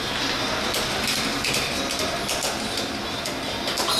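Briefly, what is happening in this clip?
Steady auto-body-shop background hum with scattered light metallic clicks and taps, from sheet-metal panels and tools being handled as a replacement quarter panel is fitted to the car body. The clicks are irregular.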